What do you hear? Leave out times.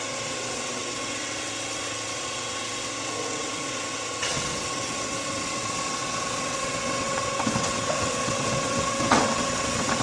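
Metalika VPS 2000 GT/A concrete block making line running under test.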